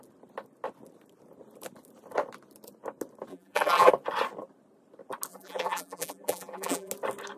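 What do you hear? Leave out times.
Plastic packaging crinkling and rustling in irregular bursts, with light clicks and taps of handling, as the camera and its accessories are unwrapped.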